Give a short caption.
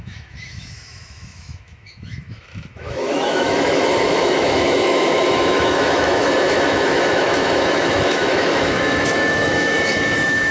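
1969 Kirby Classic 1-CR upright vacuum cleaner, the model with the metal fan, running over carpet.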